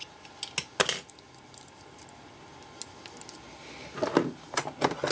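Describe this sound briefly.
Clicks and light knocks as a pack of 18650 lithium-ion cells is handled and turned over.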